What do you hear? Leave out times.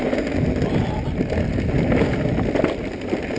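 Mountain bike riding with wind on the microphone.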